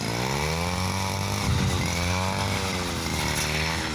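Petrol brush cutter running while cutting tall grass, its engine pitch dipping and climbing back again every second or so as the blade takes the load of the stalks.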